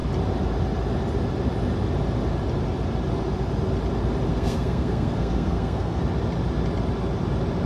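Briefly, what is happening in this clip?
Semi-truck running at highway speed, heard from inside the cab.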